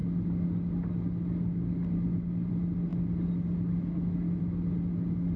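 Boeing 737 cabin noise in flight, heard from a passenger seat: a steady engine and airflow drone with a strong, even low hum.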